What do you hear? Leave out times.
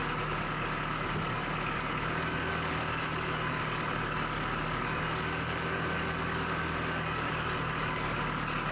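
Mahindra tractor's diesel engine running steadily while its front loader is worked.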